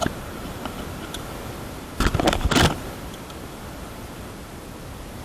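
Mountain bike ridden along a concrete path, picked up by a body-worn camera as a steady rush of wind and riding noise. Loud clattering knocks come right at the start and again about two seconds in, typical of the bike and camera jolting over bumps.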